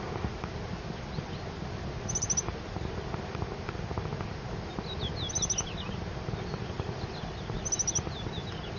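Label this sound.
Japanese accentor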